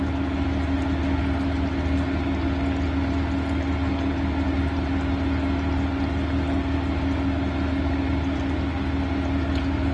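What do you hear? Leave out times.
Butter, wine and fish simmering and bubbling in a frying pan while double cream is poured in, with a fine steady crackle over a constant low hum.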